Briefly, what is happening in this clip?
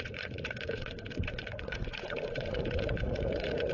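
Underwater ambience heard through a submerged camera housing: a steady, muffled water rush with many scattered crackling clicks.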